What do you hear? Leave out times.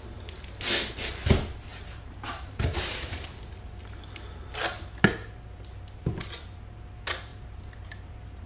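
Irregular taps, clicks and clinks of a Kerdi-Line stainless steel linear drain and tools being handled and pressed into thinset.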